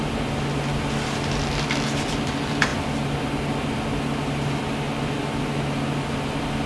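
A steady low mechanical hum, with a single faint click about two and a half seconds in.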